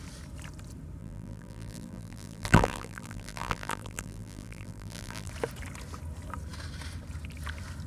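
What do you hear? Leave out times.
Wet charcoal sand-cement block crumbled by hand into a bucket of water: gritty crumbling and sloshing water as sand and pieces fall in, with a few sharp, louder impacts.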